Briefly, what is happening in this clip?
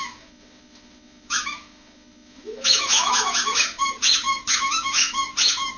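High-pitched squeaks.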